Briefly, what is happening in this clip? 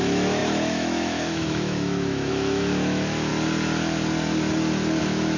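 Lifted Chevy pickup on 54-inch TSL Super Swamper Bogger tyres, its engine revved hard and held at high revs while the tyres spin in a mud hole.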